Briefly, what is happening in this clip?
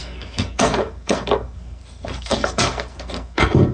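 Offcuts of clear laminated sheet rustling and clicking as they are handled and pushed together by hand, with a few light plastic knocks.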